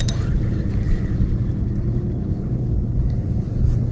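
Steady wind rumble on the microphone with choppy water lapping at a kayak's hull; a couple of short clicks right at the start.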